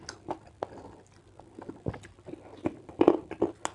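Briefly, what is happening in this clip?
Close-up eating sounds of chicken curry and rice eaten by hand: irregular chewing, biting and crunching as meat is gnawed off a chicken bone.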